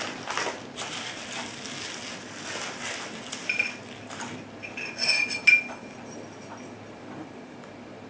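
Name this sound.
plastic packaging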